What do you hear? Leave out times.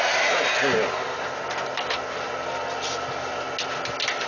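A corded handheld electric tool runs steadily with a blowing hiss and a thin high whine.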